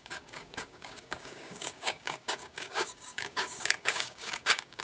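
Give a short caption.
Small curved nail scissors snipping through thick card, many short, irregular cuts, with the card rubbing and rustling as it is held and turned.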